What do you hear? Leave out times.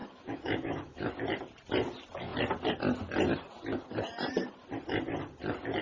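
Several pigs grunting and oinking, short grunts following one another quickly and overlapping, without a pause.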